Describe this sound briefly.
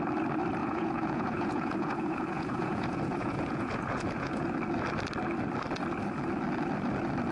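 Steady rushing ride noise picked up by a camera on a mountain bike rolling along a dirt trail: wind over the microphone and tyre and frame rumble, with a few faint ticks.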